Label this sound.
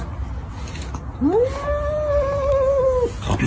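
cat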